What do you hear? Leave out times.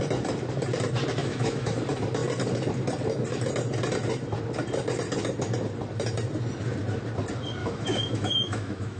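Stone train's MMA box wagons rolling past at close range: steel wheels clatter over the rail joints over a steady rumble, with a few brief high screeches of wheel on rail.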